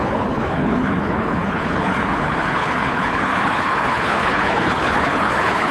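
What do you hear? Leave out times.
Twin-engine widebody jet airliner on final approach to landing: a steady rushing jet noise whose tone sweeps slowly up and down as the aircraft comes nearer.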